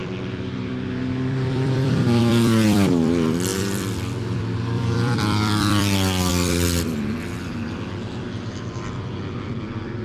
Silverstone Circuit, Towcester, UK - British Motorcycle Grand Prix 2018 ... moto one ...
British Motorcycle Grand Prix 2018 ... moto one ... free practice three ... maggotts ... lavalier mics clipped to sandwich box ...
25 August 2018